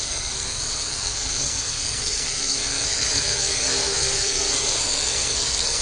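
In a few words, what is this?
drone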